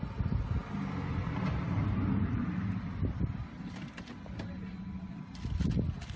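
Low steady rumble inside a car cabin, with hands handling dash cam packaging: plastic rustling and small knocks, louder about three seconds in and again near the end.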